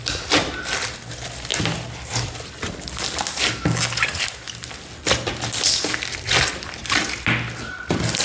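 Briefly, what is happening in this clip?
Slime full of small foam beads being kneaded, stretched and squeezed by hand.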